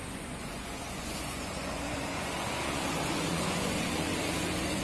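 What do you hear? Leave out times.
Heavy diesel trucks driving past one after another.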